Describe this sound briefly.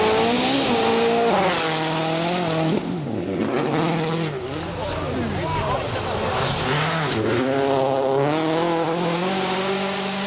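World Rally cars, a Citroën C4 WRC among them, driven flat out on gravel. Their engines rev hard, the pitch climbing and dropping with each gear change as the cars pass.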